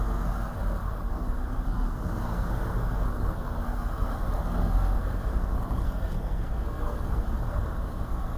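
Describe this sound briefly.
Mercedes-Benz Citaro C2 city bus engine idling steadily while the bus stands still.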